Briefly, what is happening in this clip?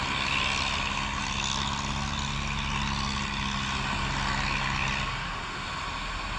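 Boat engine running with a steady hum over a constant rush of noise.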